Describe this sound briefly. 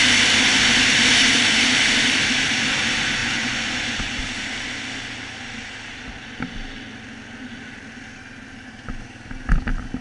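Quad ATV engine running as it rides.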